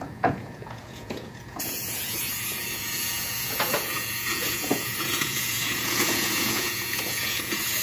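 Dental suction switching on about two seconds in and running with a steady hiss. A single click comes just before it.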